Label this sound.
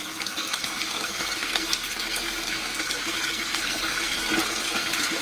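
water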